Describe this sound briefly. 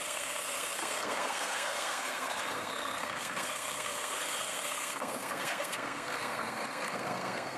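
Engine of a Wittke Express manual side-loading garbage truck running steadily while its hydraulic packer cycles to compact recyclables in the hopper.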